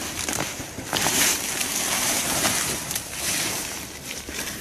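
Eggplant leaves and stems rustling and crackling as plants are handled and pulled up by the roots, with small snaps of dry stalks; loudest from about a second in.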